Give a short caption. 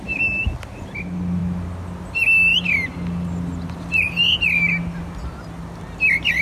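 A songbird singing from the top of a tree.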